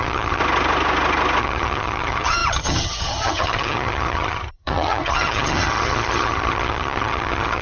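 A motor or engine running steadily with a fast low pulsing. It cuts out abruptly for a moment about four and a half seconds in, then carries on.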